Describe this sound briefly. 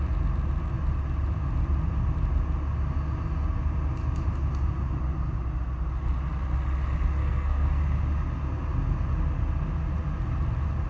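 Steady rumble of wind rushing over the microphone and wheels rolling on asphalt at downhill speed, with a faint steady whine above it.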